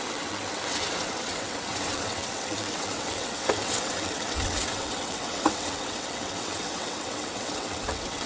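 Wooden spatula stirring spinach leaves in a steel pot, knocking lightly against the pot three times, over a faint steady hiss.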